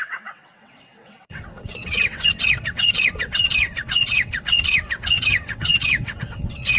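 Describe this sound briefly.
Grey francolin calling: a fast run of short, falling notes.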